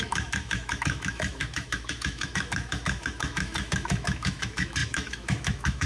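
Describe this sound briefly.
Fork whisking raw eggs in a bowl.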